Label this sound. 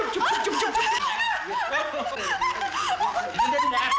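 laughter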